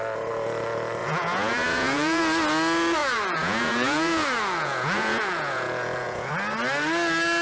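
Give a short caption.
Stihl two-stroke chainsaw plunge-cutting into a pine log to hollow out a round notch. Its engine revs up under the cut and drops back over and over, settling to idle for a few longer spells between cuts.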